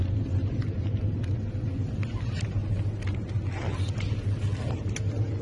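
Steady low rumble of a moving bus heard from inside the passenger cabin: engine and road noise, with a faint steady whine and a few light rattles.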